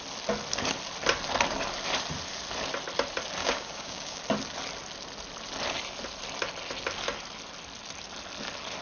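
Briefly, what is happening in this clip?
Chicken and bell-pepper stir-fry sizzling steadily in a stainless steel sauté pan.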